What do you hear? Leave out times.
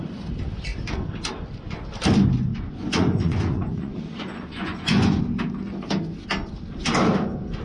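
Ratchet tie-down straps being undone and handled on a steel-mesh load on a trailer: irregular clicks, clanks and rattles of buckles and metal, with a few louder knocks.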